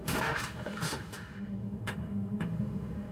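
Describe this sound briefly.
A vacuum toilet on a Virgin Pendolino train flushing.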